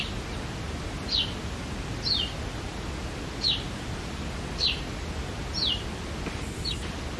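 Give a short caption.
Male house sparrow calling.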